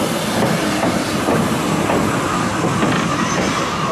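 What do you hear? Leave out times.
Urie S15 4-6-0 steam locomotive No. 506 coming in with steam hissing.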